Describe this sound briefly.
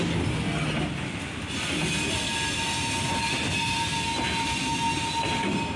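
Freight train wagons rolling past over the level crossing: a steady rumble with wheels clacking over the rail joints.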